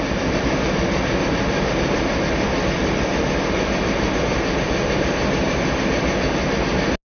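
Steady noise of a train close by, an even rumble and hiss with no distinct tones, which drops out for a split second near the end.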